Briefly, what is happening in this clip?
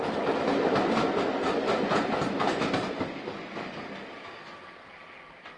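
A heritage diesel locomotive approaches and passes.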